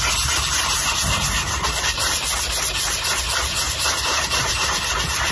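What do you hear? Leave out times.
Sanding block rubbed in quick, steady strokes over a shod horse's front hoof wall, the final smoothing of the trim.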